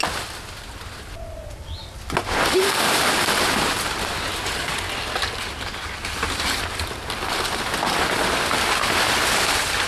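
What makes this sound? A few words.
chopping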